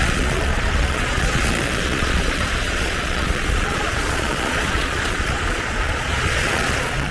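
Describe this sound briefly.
Wind buffeting the microphone over a steady wash of sea surf.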